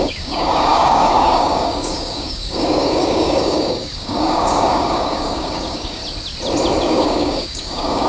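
A person breathing audibly in and out through the nose, in about six even strokes of one to two seconds each with short pauses between.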